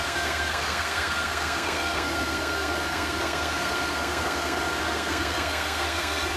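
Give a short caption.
Small induction heater running as it melts bronze in a graphite crucible.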